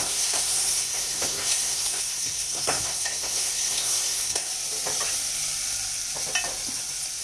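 Chopped onions sizzling in hot oil in a metal pot while a steel spoon stirs them, clinking and scraping against the pot now and then.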